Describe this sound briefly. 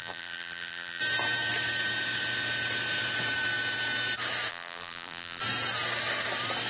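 Bench drill press running with a steady whine.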